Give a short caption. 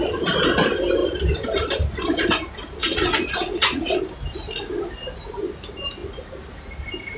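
Irregular clicking and rattling of a wooden passenger coach rolling along a narrow-gauge railway.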